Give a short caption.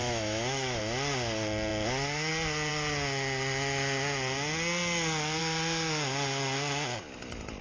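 Two-stroke chainsaw running at high revs and cutting pine, its pitch sagging and recovering as the chain bites.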